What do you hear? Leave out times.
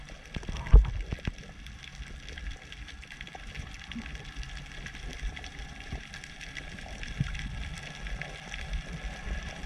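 Water noise picked up by a camera in the sea.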